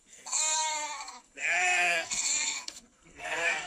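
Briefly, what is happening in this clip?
Goats bleating.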